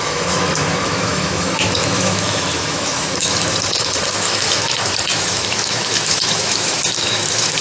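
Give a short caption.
Breadcrumbs crackling and crunching as a hand presses a chicken nugget into them in a steel plate.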